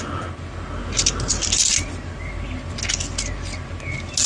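A few short clicks and clinks of Australian 20-cent coins being handled and set down, the loudest about one and a half seconds in and another near the end.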